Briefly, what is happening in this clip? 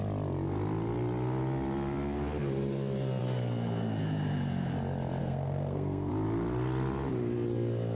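MRF 120 RC pit bike's single-cylinder engine heard from on board.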